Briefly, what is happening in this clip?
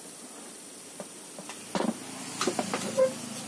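The opened LED TV's plastic housing being handled and shifted on a workbench: scattered knocks and clunks over a steady background hiss.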